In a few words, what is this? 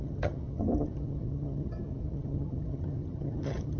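rumble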